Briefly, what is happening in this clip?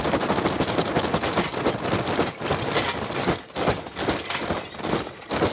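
Charcoal poured from a metal bucket into a metal mangal, a dense rattling clatter of many lumps hitting the grill box.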